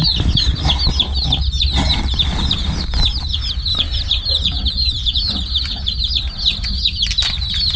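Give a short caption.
Many baby meat-bird chicks peeping together without pause, a dense chorus of short, high cheeps, over a low steady rumble.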